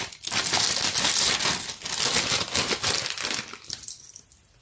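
Clear plastic zip-top bag crinkling and rustling as a faux pearl necklace is pushed into it, dying away about four seconds in.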